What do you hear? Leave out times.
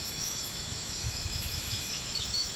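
Insects trilling.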